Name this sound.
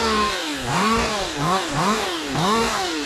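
chainsaw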